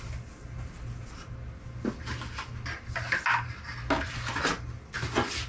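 Scattered light knocks and rustles of cardboard toy boxes and packaging being handled, about seven at irregular spacing, over a faint steady low hum.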